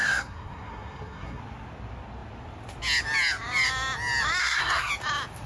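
Crows cawing as they mob a barn owl: one short call at the start, then a string of loud caws, mostly falling in pitch, from about three seconds in.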